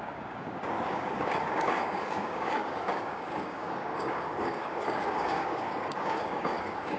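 Tatra T4D tram running along the track, louder from about a second in: a steady whine with scattered clicks and clatter from the wheels on the rails.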